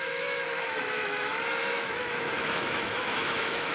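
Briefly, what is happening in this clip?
Brushless motors and propellers of a Realacc XS220 racing quadcopter on Racerstar Labs 28A ESCs whining, picked up by its onboard camera with wind noise. The pitch eases down and holds.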